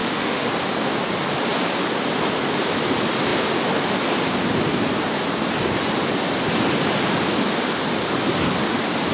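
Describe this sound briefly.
Steady rush of breaking waves and wind over rough, choppy sea.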